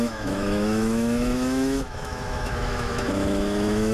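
KTM 300 TPI single-cylinder two-stroke engine accelerating hard, its pitch climbing, dropping at each gear change, then climbing again.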